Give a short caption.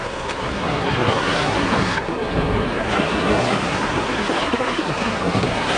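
Shallow ocean surf washing and foaming around the legs at the water's edge, swelling and easing, with wind buffeting the microphone.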